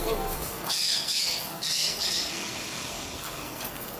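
A bird calling: four short squawks, the first about a second in and the last near the middle.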